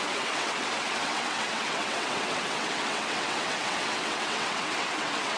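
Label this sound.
waterfall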